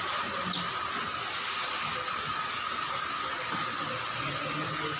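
Steady background hiss with a faint high, steady whine, and one sharp click under a second in.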